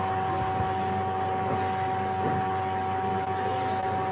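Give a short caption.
Steady background hum and hiss with two steady high tones running through it, without change.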